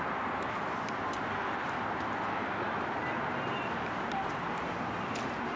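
Steady outdoor background noise, the hum of distant road traffic, with a few faint ticks.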